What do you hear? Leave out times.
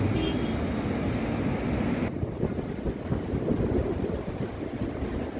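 Swollen Narmada river in flood: a steady rushing of fast water, heard as several field recordings that cut abruptly from one to the next with sudden changes in loudness.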